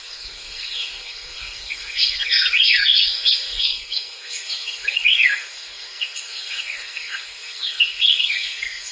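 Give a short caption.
Several birds singing and calling: a steady stream of short chirps and downward-sweeping notes.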